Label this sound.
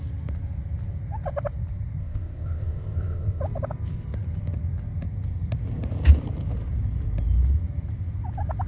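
turkey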